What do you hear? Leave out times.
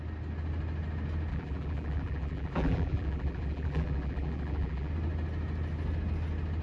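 Peterbilt 320 front-loader garbage truck's diesel idling with a low steady drone, with a few sharp knocks as the dumpster is rolled into place.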